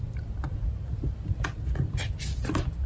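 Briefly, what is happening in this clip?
Moonology oracle cards being drawn from the deck and laid down on the table: faint slides and light taps of card stock, a handful of separate ones, over a low steady room hum.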